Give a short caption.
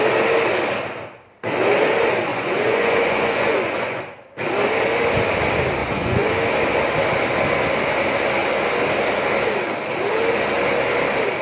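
Electric food chopper with a stainless-steel bowl running under hand pressure on its top, its motor whine wavering up and down as it churns.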